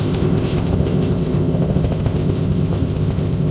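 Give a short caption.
Helicopter running steadily: a constant engine and rotor drone with a steady hum and a fine, even pulsing.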